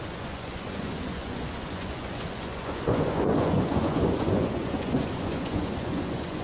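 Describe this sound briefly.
Thunderstorm: steady rain with rolling thunder.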